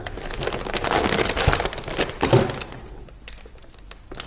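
Clear plastic bag of mounting screws and fittings crinkling as fingers handle and pull it open, with one louder rustle about halfway through, quieter near the end.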